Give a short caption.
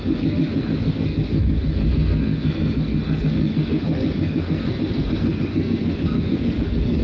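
Steady low rumble of a vehicle driving on a highway, with road and engine noise.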